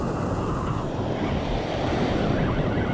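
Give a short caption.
Ocean surf washing and rushing around a camera held just above the water, with wind buffeting the microphone.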